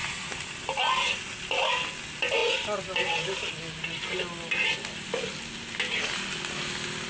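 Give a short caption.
Chopped shallots, galangal and spices frying in oil in a metal wok, a steady sizzle.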